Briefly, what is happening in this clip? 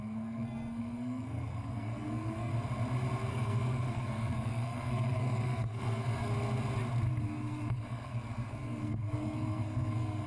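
Off-road vehicle's engine driving over a sandy track.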